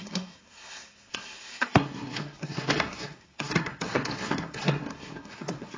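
Plastic and metal parts of a SUP hand pump rubbing, scraping and clicking as it is handled and reassembled after greasing: the piston head goes back into the aluminium tube and the top cap is worked on. The clicks are sparse at first and come thick and fast from about one and a half seconds in.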